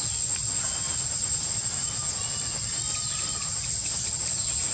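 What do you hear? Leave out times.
Insects droning steadily on one high note, over a low rumble of background noise.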